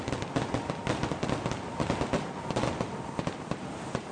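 Aerial fireworks bursting and crackling: a fast, irregular run of sharp pops and bangs that thins out near the end.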